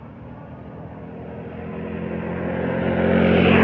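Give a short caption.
Motor vehicles passing on the road close by, one after another.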